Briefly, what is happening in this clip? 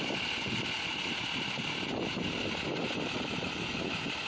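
Engine of a Dongfeng three-axle garbage compactor truck running steadily as the truck drives slowly across a yard, heard from a distance.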